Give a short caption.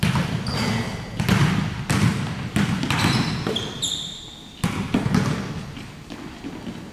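Basketballs bouncing on a hardwood gym floor during a shooting drill, irregular thuds with an echoing tail in the big gym, with short sneaker squeaks now and then.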